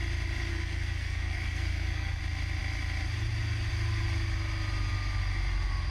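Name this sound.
motorcycle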